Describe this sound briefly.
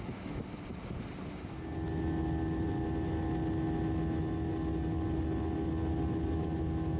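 Steady cabin drone of a Boeing 787 airliner in flight, low and even.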